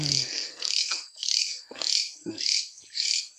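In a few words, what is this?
chirping animal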